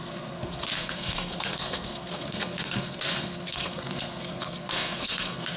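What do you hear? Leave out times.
Handling of a steel Special Forces entrenching shovel and its sheath: scattered clicks and taps of metal, with spells of rustling.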